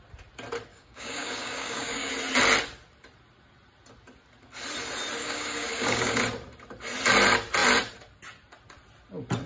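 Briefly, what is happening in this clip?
Power drill/driver running in short spells while driving in the screws that hold the recoil starter housing on a Briggs & Stratton mower engine.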